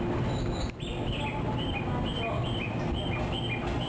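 A high two-note chirping, high then low, repeating about twice a second from about a second in. Under it is the low rumble of a JR 113 series electric train pulling out.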